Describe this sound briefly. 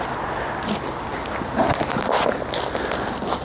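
Mulch poured from a flexible rubber tub bucket onto a garden bed: irregular rustling and crackling as it slides out and lands on the soil, with scattered small clicks.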